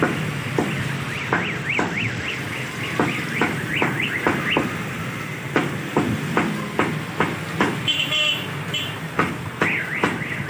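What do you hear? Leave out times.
Heavy meat cleaver chopping raw chicken on a wooden butcher's block.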